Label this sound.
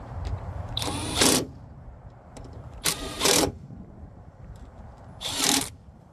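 power driver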